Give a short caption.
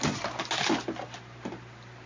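Small household objects, among them a plastic pill bottle, clattering and tumbling on a cluttered shelf as a kitten knocks them over while climbing down.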